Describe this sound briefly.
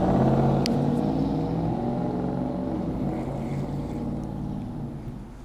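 Traffic crossing the bridge overhead, heard from underneath.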